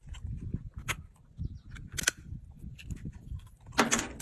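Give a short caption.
Macaque cracking a walnut shell with its teeth.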